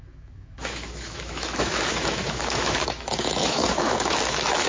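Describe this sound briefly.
Plastic bag and packaging crinkling and rustling as a handbag is unwrapped by hand, in uneven handfuls with a few brief pauses.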